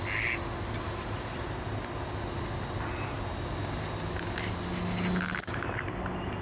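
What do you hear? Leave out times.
A beaver feeding on its dam.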